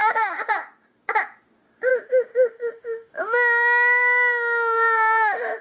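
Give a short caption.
A little girl crying.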